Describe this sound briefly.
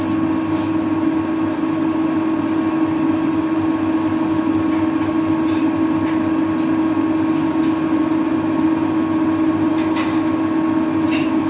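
Electric glass-top cooker running under a pot of lentils and water, its cooling fan and electrical hum steady throughout.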